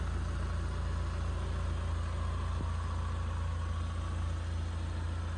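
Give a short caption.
Mazda MX-5-based four-cylinder engine of an Exocet kit car idling steadily.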